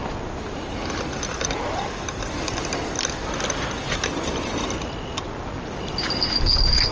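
A fishing reel being wound and tackle handled while a fish is brought in: faint scattered clicks and light rattles.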